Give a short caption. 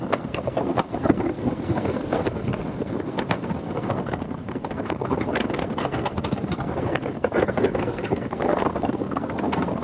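Light biplane taxiing over a grass strip, its engine running at low power with a dense, uneven patter of knocks, heard faintly from the outside of the airframe.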